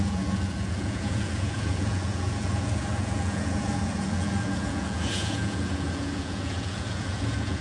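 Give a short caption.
A BNSF intermodal train behind GE ES44C4 and Dash 9-44CW diesel locomotives approaches and passes.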